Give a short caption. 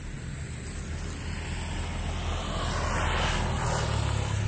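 A car approaching on the road, its engine hum and tyre noise growing steadily louder.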